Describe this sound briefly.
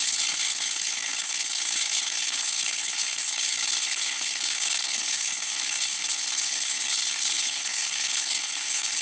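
Meccano model helicopter's small electric motor whirring steadily as it drives the spinning rotors.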